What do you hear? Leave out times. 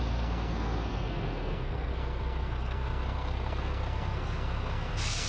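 1999 Mack concrete mixer truck's diesel engine running steadily.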